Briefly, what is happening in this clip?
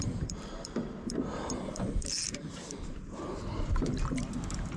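Hooked rainbow trout splashing at the surface beside an aluminium rowboat, among scattered small clicks and knocks.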